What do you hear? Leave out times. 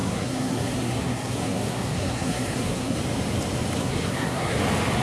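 Air handler's blower running with the access panel off: a steady rush of air over a low hum.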